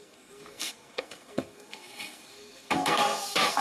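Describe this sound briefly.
Water splashing and trickling in a plastic basin as a whole pineapple is washed by hand, with water scooped over the fruit and running back off it into the basin. A few light knocks come first.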